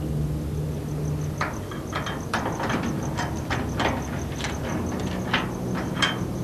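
Irregular metallic clicks and scrapes of a door handle and lock being worked by hand, a couple a second, starting a little way in and stopping near the end. A cricket trills steadily behind them.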